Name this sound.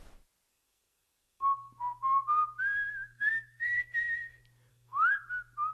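whistling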